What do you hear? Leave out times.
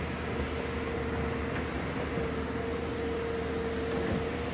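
JCB excavator's engine running steadily with a hydraulic hum.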